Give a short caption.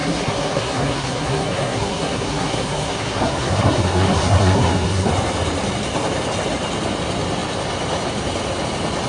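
Passenger train running along the rails, heard from inside a carriage.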